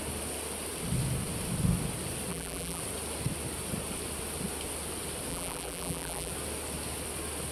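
Heavy tropical rain pouring down in a steady, loud hiss, with a brief low rumble about one and a half seconds in.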